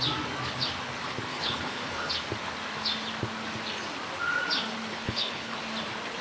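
A bird repeating a short, high, falling chirp about one and a half times a second, over faint outdoor background noise with a few soft clicks.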